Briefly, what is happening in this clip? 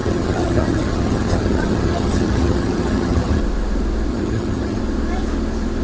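Car engine idling while the car stands still, heard from inside the cabin as a steady low hum.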